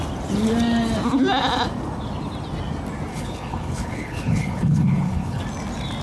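Zwartbles sheep bleating: a wavering bleat about one and a half seconds in, then a lower, shorter baa near five seconds.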